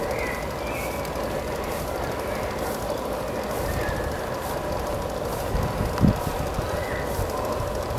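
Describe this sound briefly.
Bicycle rolling along a smooth asphalt path with a steady rattle and hum.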